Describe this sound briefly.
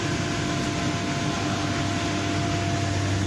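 Biesse Rover C 6.50 CNC woodworking machining centre running, its router spindle cutting wood: a steady whine over a continuous rushing noise.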